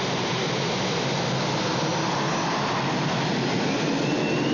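Two Rolls-Royce Gnome turboshaft engines of a pulling tractor running at full power under load: a dense rushing noise with a high turbine whine that climbs slowly in pitch.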